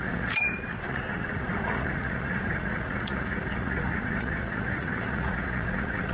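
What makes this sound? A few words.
socket wrench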